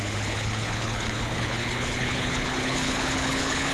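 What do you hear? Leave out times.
Yamaha FZ1 motorcycle's inline-four engine running at road speed, heavily overlaid by wind rushing over an uncovered camera microphone.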